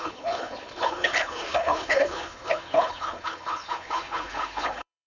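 Blue Australorp chickens clucking over food, short calls coming quicker near the end, with sharp clicks as they peck at greens. The sound cuts off suddenly shortly before the end.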